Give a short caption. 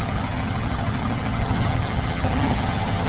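Cummins turbo-diesel engine running just after its first start on newly rewired fuse and injection-pump circuits.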